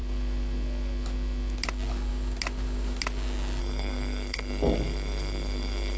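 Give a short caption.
Computer mouse clicking: about a dozen single, sharp clicks at irregular intervals over a steady low mains hum.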